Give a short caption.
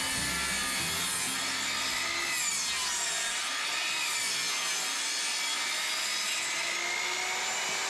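Portable table saw running and cutting wooden boards, a steady whining saw noise whose pitch wavers as the blade works through the wood.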